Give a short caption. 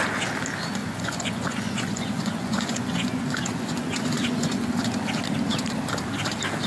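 Light rain pattering: scattered faint taps at an irregular pace, over a faint steady low hum.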